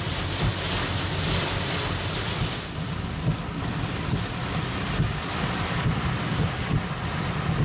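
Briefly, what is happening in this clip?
Torrential rain hitting a car's roof and windshield, heard from inside the moving car, with a low rumble of tyres on the water-covered road underneath.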